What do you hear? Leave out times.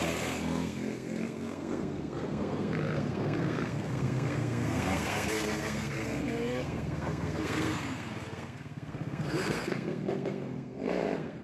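Motorbike engines, a dirt bike among them, revving loudly with the pitch repeatedly rising and falling as the bikes ride past.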